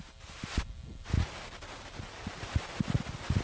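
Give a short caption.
Telephone pickup coil's output as a small disc magnet is brought up to it.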